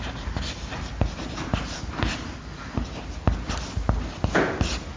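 Chalk writing on a chalkboard: short scratchy strokes with sharp taps as a word is written out.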